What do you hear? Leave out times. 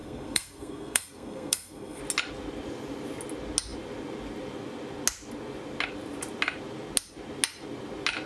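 Light finishing hammer taps on a hot steel hardie cut-off tool, forged from a Ford Transit axle and held in tongs on the anvil.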